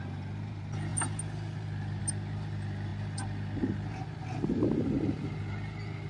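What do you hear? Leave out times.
Komatsu bulldozer's diesel engine running steadily.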